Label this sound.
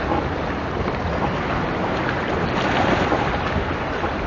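wind and water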